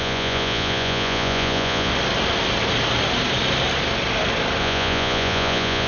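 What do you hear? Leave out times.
Steady, loud mechanical drone of a running engine.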